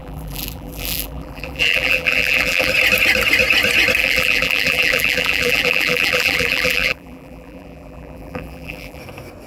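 Wire whisk beating eggs in a plastic mixing bowl: fast scratchy strokes of the wires against the bowl, running for about five seconds and stopping abruptly. Before it, a few brief soft hisses as salt is tipped from a spoon into the bowl.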